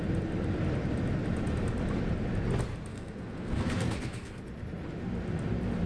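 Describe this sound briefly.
Scania DC9 9.3-litre five-cylinder diesel of a Scania K280UB bus running under way, its note rising and falling now and then as the six-speed ZF Ecomat automatic works through the gears.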